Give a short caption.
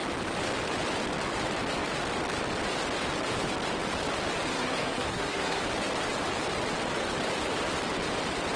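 Loud, steady rush of wind past the open window of a moving car, buffeting the microphone, with the car's running noise underneath.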